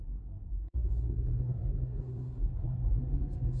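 In-cabin rumble of a Toyota Fortuner being driven: steady low engine and road noise. It cuts out for an instant about a second in and comes back louder.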